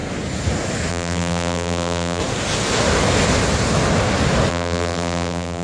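Sea surf: a wave rolls in and washes up, building for a few seconds and then easing off, with wind on the microphone.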